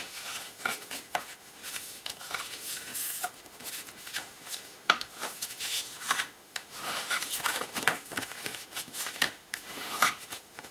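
White cardstock rustling and scraping as it is folded along its score lines and creased with a bone folder, in short, irregular rustles and scrapes.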